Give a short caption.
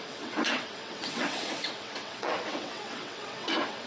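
Pallet-wood frame pieces being handled and fitted, with a run of sharp knocks and taps of wood.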